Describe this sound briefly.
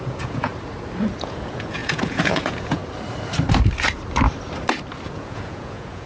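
A run of irregular clicks and knocks, like objects being handled, over a steady background hiss.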